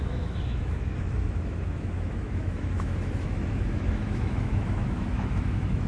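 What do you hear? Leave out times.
An engine running nearby.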